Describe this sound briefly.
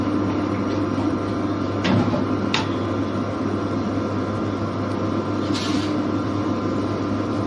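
Cumin seeds sizzling in hot oil in a steel pot as they begin to crackle, with a few sharp pops, over a steady hum.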